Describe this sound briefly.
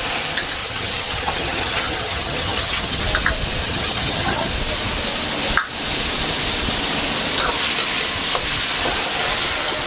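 Fried rice sizzling and hissing steadily in a hot wok as it is stir-fried, with occasional sharp knocks.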